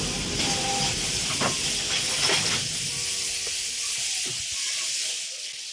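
Riding noise on a bicycle: steady hiss of wind and tyres rolling on asphalt, with a low rumble and a couple of light knocks and rattles. The rumble dies away about two-thirds of the way through and the sound fades near the end.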